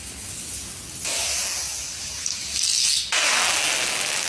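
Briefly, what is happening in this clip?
Protective adhesive film and tape being peeled off a car's paintwork: a continuous crackling rip.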